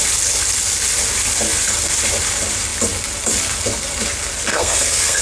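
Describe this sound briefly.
Vegetables in a thick sauce sizzling in an aluminium kadhai while a metal spatula stirs them, with a few sharp knocks and scrapes of the spatula against the pan.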